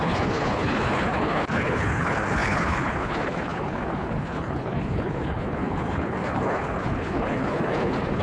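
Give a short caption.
Ocean surf and choppy water washing around a camera held just above the surface, with wind buffeting the microphone.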